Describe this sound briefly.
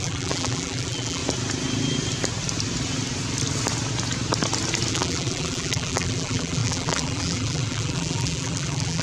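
Steady rain falling on forest leaves, a constant hiss with many small sharp drop hits, over a low background murmur.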